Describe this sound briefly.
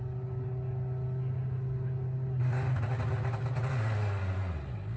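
Two drag-racing vehicles, a pickup truck and a sedan, with engines held at a steady high idle on the starting line.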